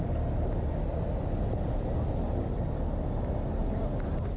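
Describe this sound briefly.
City street traffic noise.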